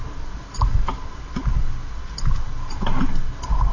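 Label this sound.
computer mouse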